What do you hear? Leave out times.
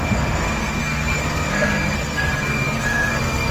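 Mack GU garbage truck's diesel engine running as it manoeuvres.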